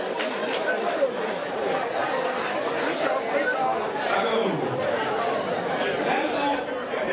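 Crowd chatter: many people talking at once in a large tented space, with no single voice standing out.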